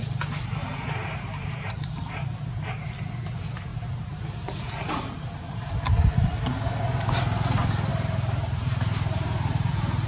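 Insects, crickets or cicadas, keeping up a steady high-pitched drone over a steady low hum, with a single low thump about six seconds in.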